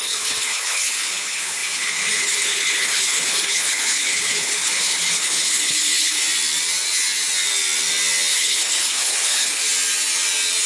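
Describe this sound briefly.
Angle grinder cutting into the steel body of a car, a continuous hiss of the disc in metal over a motor whine that wavers up and down in pitch as the disc is pressed in.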